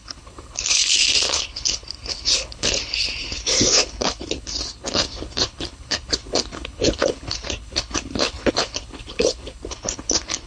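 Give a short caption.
Close-miked biting and chewing of a toasted sandwich.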